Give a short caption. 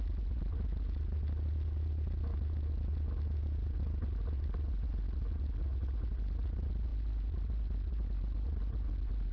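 In-cabin sound of a stripped autocross car driving on a dirt track: a steady low rumble of engine and road, with a few brief rattles and clatters from the car's body.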